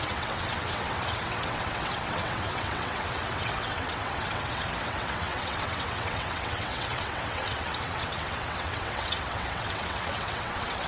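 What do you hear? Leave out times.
Steady hiss of running, trickling water.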